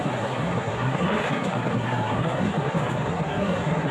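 A steady low machine hum, even in level throughout, with a brief faint sound about a second in.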